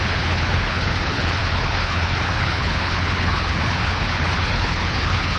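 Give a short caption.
Cessna 140A's engine and propeller droning steadily in flight, under a constant rush of air noise; the engine is breaking in a newly installed cylinder.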